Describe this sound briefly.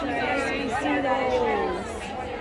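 Indistinct voices talking, with background chatter.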